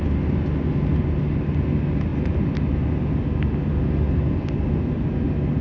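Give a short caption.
Steady jet engine and airflow noise heard inside an Airbus A320's passenger cabin while the airliner climbs after takeoff: an even, unbroken drone with a strong low hum and a few faint steady tones above it.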